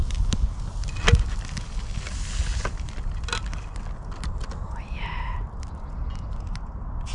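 A few sharp clicks and taps of a metal fork on a small wire grill rack as a steak stuck to the rack is prised off, the loudest about a second in, over a steady low rumble.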